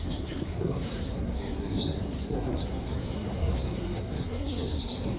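Small finches chirping: short high chirps and quick sweeping notes scattered throughout, with a rapid twittering run near the end, over a low steady hum.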